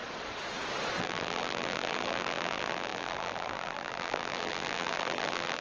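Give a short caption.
Small North Sea waves breaking and washing up a shingle beach.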